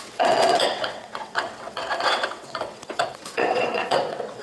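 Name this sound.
light fixture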